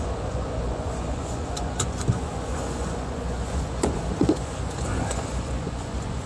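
A handful of short, sharp clicks and taps, two small clusters a couple of seconds apart, over a faint steady background hum.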